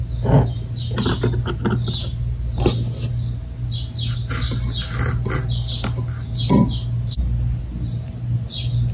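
Light clicks and taps of a tiny metal pot being lifted and handled. A sharp clink about six and a half seconds in is the pot being set down on a miniature clay stove. Faint high chirps recur throughout.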